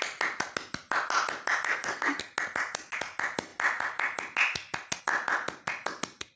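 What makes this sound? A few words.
clapping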